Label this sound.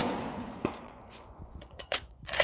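rifle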